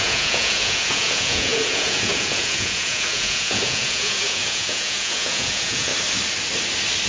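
Steady high hiss of compressed air from a pneumatic pick-and-place unit on an automated production line, easing briefly near the end and then returning.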